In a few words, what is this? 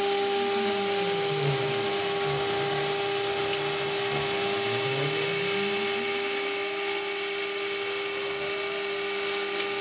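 CNC router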